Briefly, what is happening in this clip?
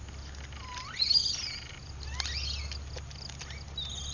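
Wild birds calling.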